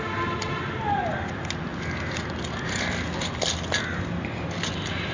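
Hands handling threaded cardamom pods and a jute rope: quiet rustling with two sharp clicks about three and a half seconds in.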